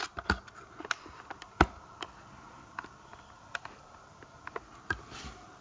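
Scattered faint clicks and taps in a quiet room, irregular at about one or two a second, with a sharper tap about one and a half seconds in.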